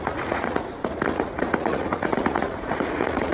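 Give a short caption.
Fireworks display going off: many sharp bangs and pops in quick, irregular clusters over a steady background rumble.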